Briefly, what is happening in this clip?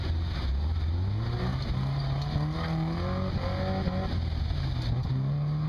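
Lifted pickup truck's engine revving under load as it climbs a muddy, rutted trail on oversized mud tyres.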